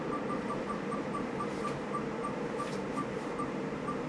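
Ticking of an online spin-the-wheel name picker spinning on a laptop, the ticks slowing from about five a second to about two as the wheel loses speed, over a steady background hiss.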